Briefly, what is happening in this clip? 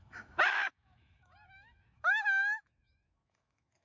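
Large dog vocalizing in short spurts.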